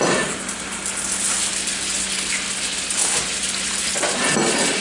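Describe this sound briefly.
Aluminium foil crinkling and pans clattering as a foil cover and weight come off a cast-iron skillet.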